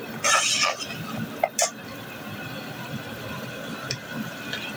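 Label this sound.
stirring spoon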